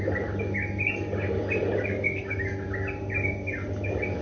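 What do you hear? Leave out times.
Many small birds chirping in quick, short, high chirps, over a steady low hum.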